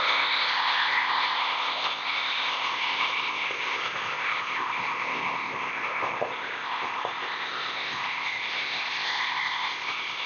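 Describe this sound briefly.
Carlisle & Finch #18 electric trolley, a 2-inch-gauge nickel-finish toy from 1907–8, running on DC power round a loop of track: a steady mechanical clatter of its electric motor and wheels on the rails.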